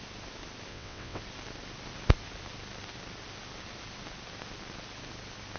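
Steady hiss from the transfer of a silent newsreel, with a few faint clicks and one sharp, loud pop about two seconds in.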